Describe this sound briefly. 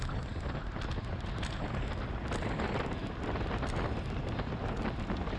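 Heavy wind buffeting on the microphone of a road bike racing at about 22 to 27 mph, steady and rumbling, mixed with tyre and road noise and scattered light clicks.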